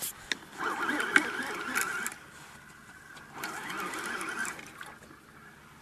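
Fishing reel being cranked in two spells of about a second and a half each, winding in line on a hooked catfish, with a few sharp clicks.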